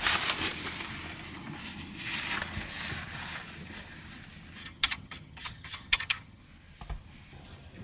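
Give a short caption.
Gear being handled and rummaged through in the open back of a van: rustling of bags and clothing with scrapes.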